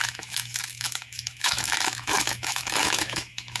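Plastic wrapper of a Pokémon trading card booster pack crinkling and tearing as it is ripped open by hand, a dense run of crackles, loudest around the middle.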